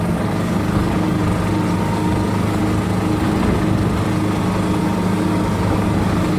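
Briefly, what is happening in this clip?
Small Kubota diesel engine of an Aixam Mega Multitruck microvan running under way, loud and close, with a steady drone.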